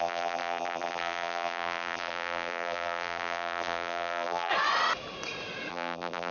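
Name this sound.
table tennis ball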